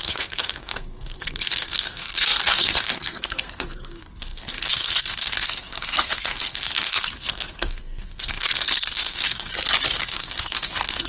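Foil wrapper of a 2014 Bowman Chrome Football card pack being torn open and crinkled in the hands, in several bursts of crackling with short lulls between.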